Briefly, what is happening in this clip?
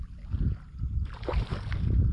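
Water splashing and sloshing beside a kayak, with low knocks against the hull and several short splashes, as a small hooked redfish is brought alongside.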